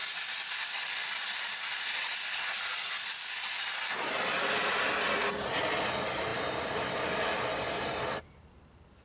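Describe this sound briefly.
Gas torch flame hissing steadily as it heats the painted sheet steel of a metal sculpture.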